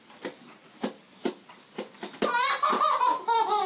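A string of light knocks, about two a second, then a baby laughing in short bursts through the second half.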